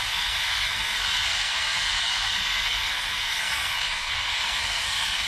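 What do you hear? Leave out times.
Steady hiss of a handheld butane heat tool burning at its hot-air tip, shrinking heat-shrink tubing over a soldered wire splice.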